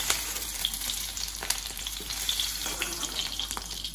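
Capsicum pieces sizzling in hot oil in a metal kadai, with a metal ladle scraping and clinking against the pan as they are scooped out.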